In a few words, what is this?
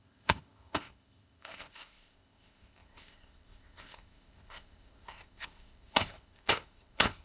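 chopping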